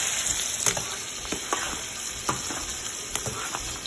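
Shrimp sautéing with garlic and shallot in a hot pan: a steady sizzle with a few sharp ticks and pops, easing a little toward the end.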